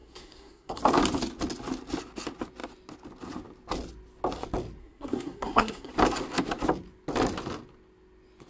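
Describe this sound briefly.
Board game components being packed back into their box: plastic trays and card decks knocked, slid and pressed into place, with scattered clicks, taps and thuds.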